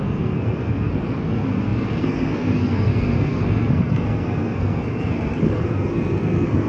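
Steady running noise of a car driving slowly, engine and tyres heard from inside its cabin, a low rumble with no breaks.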